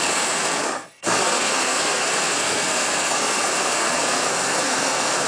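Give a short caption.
Hot-air balloon's propane burner firing: a short blast.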